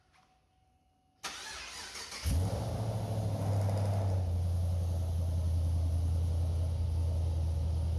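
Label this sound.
car engine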